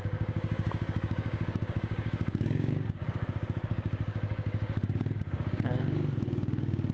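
Motorcycle engine idling with a steady, rapid pulse while stopped at a red light. Near the end it grows louder as the rider opens the throttle to pull away on the green.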